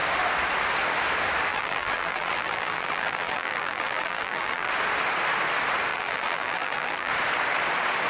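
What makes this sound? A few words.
applause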